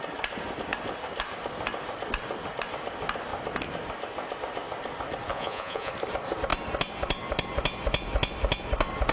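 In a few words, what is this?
power hammer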